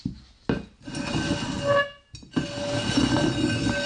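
Upturned terracotta flower pots shuffled by hand across a hard floor: a knock less than a second in, then two long grinding scrapes with a squeaky ringing note as the clay drags over the floor.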